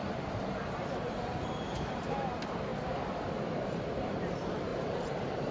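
Indoor public-space ambience: a steady, dense background noise with indistinct voices of people talking some distance away, no words clear.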